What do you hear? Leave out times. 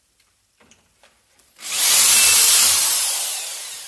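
Electric drill boring 8 mm dowel holes into a 19 mm board through a metal doweling jig: the tail of one hole.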